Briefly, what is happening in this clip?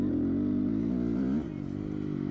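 Honda CRF250R dirt bike's four-stroke single-cylinder engine, ridden hard: revs rising and falling as the throttle opens and closes.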